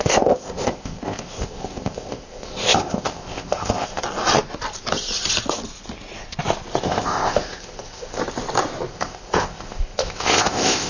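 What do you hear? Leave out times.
Packaging being handled: irregular rustling, crinkling and tearing.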